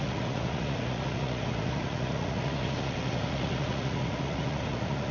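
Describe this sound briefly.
Fire apparatus engines running steadily with a low hum under them, as water is pumped onto the burning yachts.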